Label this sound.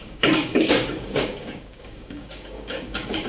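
knocks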